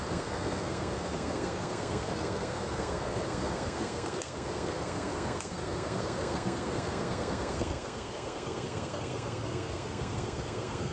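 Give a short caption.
Small waterfall and stream rushing steadily.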